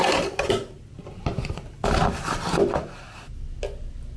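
A cardboard hair-dye box and its kit being handled: a handful of short rustles, scrapes and light knocks.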